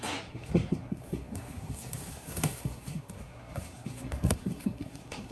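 Five-week-old doodle puppies scrabbling and wrestling on a hard floor: irregular light taps and knocks of small paws and claws, with the odd bump of rubber toys.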